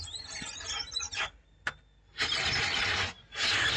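Brush scrubbing a phone's plastic housing, rough and scratchy with thin squeaks, stopping about a second in. After a short pause come two separate hissing bursts, each about a second long.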